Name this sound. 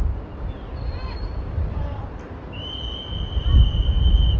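whistle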